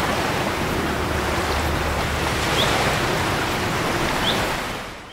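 Lakeside ambience: a steady wash of wind and water with a low rumble underneath and a few short, high chirps, fading out near the end.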